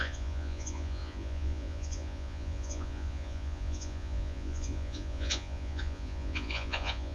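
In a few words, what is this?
computer mouse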